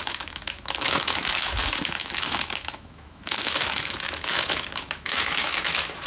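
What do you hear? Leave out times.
Clear plastic bags of plastic model-kit runners crinkling as they are handled, in irregular bursts with short pauses.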